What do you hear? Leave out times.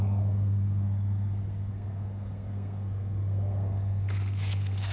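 A steady low mechanical hum at one fixed pitch that doesn't change.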